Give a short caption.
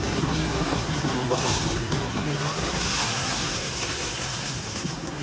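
Liebherr demolition excavator's diesel engine running steadily, heard from inside the cab, with noise of the machine working on rubble.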